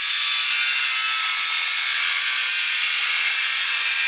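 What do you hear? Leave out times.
Woodworking bandsaw converted for metal, with a bimetal blade, cutting through thin sheet metal.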